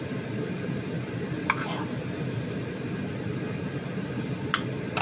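A steady low hum with a few light, sharp clinks of a metal spoon against a ceramic plate, two about one and a half seconds in and two more near the end.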